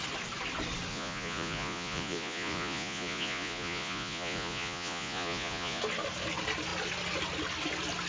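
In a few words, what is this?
waterfall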